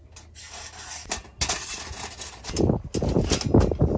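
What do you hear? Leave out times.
Thin stainless-steel panels and wire grate of a folding fire-starter box clinking and rattling as it is unfolded and fitted together by hand.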